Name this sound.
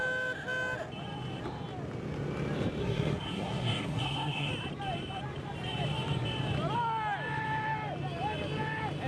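vehicle horn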